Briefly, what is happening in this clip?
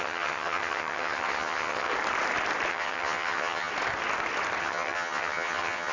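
Audience applauding steadily.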